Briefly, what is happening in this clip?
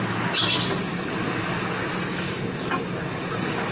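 Spatula scraping and scooping scrambled-egg omelette in a frying pan, a few light scrapes and taps against the pan, with birds chirping briefly a few times in the background.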